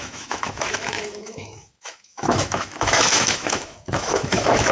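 Paper and gift packaging rustling and crinkling as they are handled, with pages of a spiral-bound notebook being turned. The rustling stops briefly about two seconds in and then comes back busier and louder.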